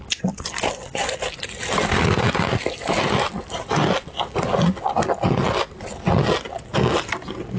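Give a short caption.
Powdery foam ice being bitten and chewed: a rapid run of crisp crunches and crackles, bite after bite.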